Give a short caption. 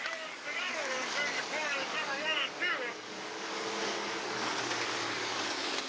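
Dirt late model race cars running at speed past the camera.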